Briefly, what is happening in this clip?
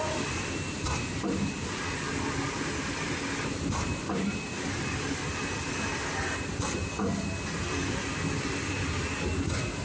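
EPE foam sheet cutting machine running steadily.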